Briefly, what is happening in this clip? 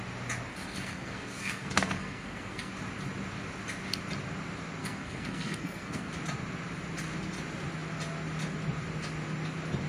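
Hydraulic shop press pressing a coupling onto a water pump shaft: scattered metallic clicks and knocks.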